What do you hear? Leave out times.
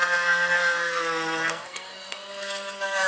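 Fein MultiMaster oscillating multi-tool cutting wooden door shims off flush with the jamb: a steady buzzing whine whose pitch dips as the blade bites into the wood and recovers as it frees. It runs in several cuts with brief pauses between them.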